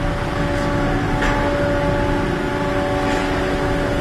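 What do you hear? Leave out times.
A steady drone of several held tones with scattered light clicks.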